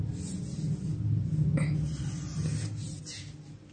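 Pencil scratching faintly on drawing paper in a few short strokes, over a low steady hum.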